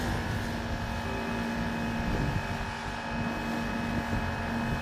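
Electric pressure washer running, its motor and pump giving a steady hum and whine under the hiss of the water jet spraying a concrete walkway.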